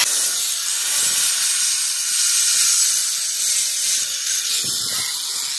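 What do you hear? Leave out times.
Handheld angle grinder with an abrasive disc grinding the steel centre disc of a tractor wheel rim: a steady, high-pitched grind.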